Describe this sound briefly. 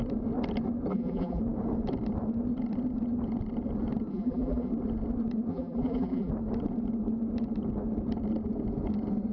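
Steady riding noise from a bicycle on a paved path, picked up by a bike-mounted camera: a constant hum of tyres rolling on concrete mixed with wind on the microphone. Frequent small clicks and rattles run through it.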